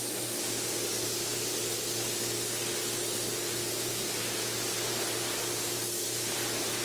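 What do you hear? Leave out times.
Gravity-feed compressed-air paint spray gun hissing steadily as it sprays a coat of clear onto plastic rocker panel covers.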